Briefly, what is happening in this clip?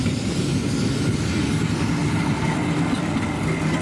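An LVS-86K (71-86K) articulated tram running along snowy track and moving away.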